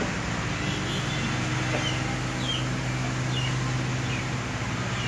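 Small birds chirping in the background, a handful of short separate calls, over a steady low hum; the sound cuts out to silence just before the end.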